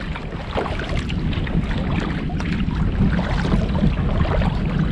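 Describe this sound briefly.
Water lapping and splashing against a moving kayak in many small, irregular splashes, over a low rumble of wind on the microphone.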